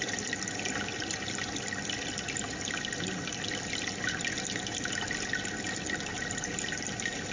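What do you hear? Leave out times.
Aquarium water bubbling and trickling steadily, with fine crackling bubble pops, from the tank's aeration or filter.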